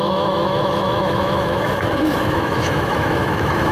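Steady low rumble and hiss with a few faint clicks, with no voice: the background noise of a prayer congregation during the silent bow of the prayer.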